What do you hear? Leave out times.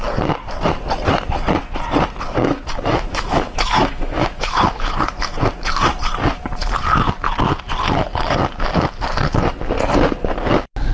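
Close-miked ASMR eating: biting and chewing, a dense run of crisp, wet crunching clicks.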